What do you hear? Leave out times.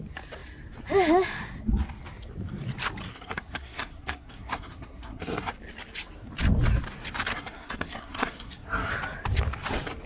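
Crampons crunching and scraping in snow, step after step, an uneven run of crisp crunches.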